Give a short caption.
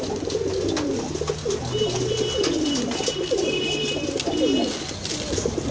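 Domestic pigeons cooing, many low coos overlapping without a break.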